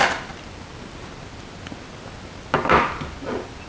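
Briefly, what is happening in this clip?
Hands handling wires, tools and a small metal tin of solder paste on a wooden table: scattered light clicks and knocks.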